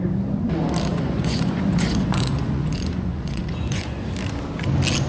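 Ratchet wrench clicking as a bolt on the engine's front end is run in, in repeated short bursts about two a second.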